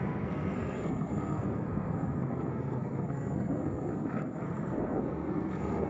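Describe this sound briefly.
Motor scooter engine running steadily while riding, with wind rushing over the microphone.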